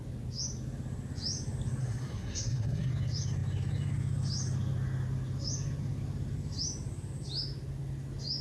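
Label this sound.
bird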